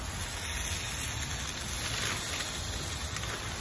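Barbecue smoker's wood fire giving a faint, steady hiss and soft crackle.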